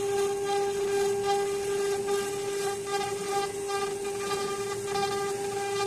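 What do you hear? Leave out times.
CNC router spindle running with a steady high whine while its V-bit carves a decorative pattern into a wooden door panel, with a hissing cutting noise that swells and fades as the bit works along the curves.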